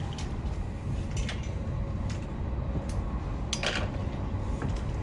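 Outdoor ambience: a steady low rumble with scattered light clicks and knocks, including a small cluster of knocks about three and a half seconds in.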